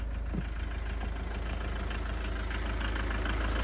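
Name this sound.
diesel engine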